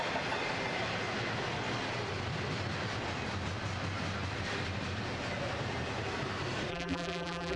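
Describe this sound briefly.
Fast intermodal freight train of double-stack container cars and trailer flatcars passing: a loud, steady rumble of steel wheels running on the rails.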